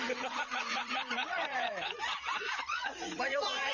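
A man and an elderly woman talking, breaking into laughter near the end.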